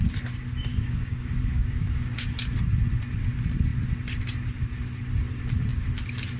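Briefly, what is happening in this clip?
Aluminium foil crinkling in short crackly bursts as the burger is handled and lifted out of its foil wrapper.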